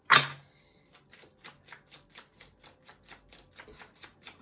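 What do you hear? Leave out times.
Tarot cards being shuffled and handled: two sharp knocks.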